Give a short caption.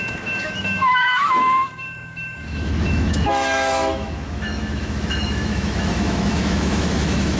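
Railroad grade crossing warning bells ringing over the steady rumble of a passing freight train.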